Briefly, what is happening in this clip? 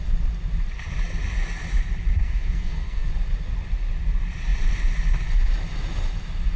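Wind buffeting the microphone in a steady low rumble.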